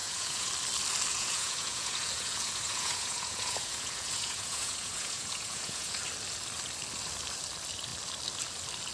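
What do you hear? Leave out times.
Chicken leg pieces sizzling as they fry in a metal pan over a wood fire, a steady hiss.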